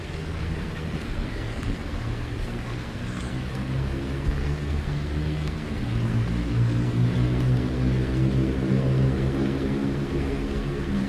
Walking Festival of Sound
13 October 2019
Abandoned playground. Water dripping from slide.